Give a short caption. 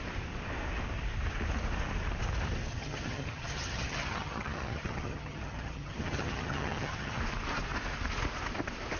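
Mountain bike descending a wet dirt trail at speed.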